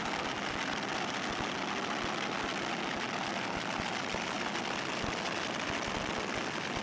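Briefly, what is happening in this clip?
Top fuel dragster engines running at idle, a loud, steady noise.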